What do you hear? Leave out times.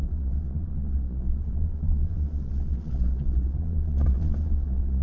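Car road noise heard from inside the cabin.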